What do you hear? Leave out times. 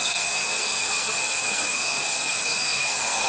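Chorus of singing insects such as crickets: a steady high-pitched trilling.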